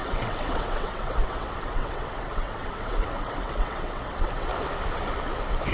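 Shallow river water running steadily over riffles, an even hiss, with a brief thump about a second in.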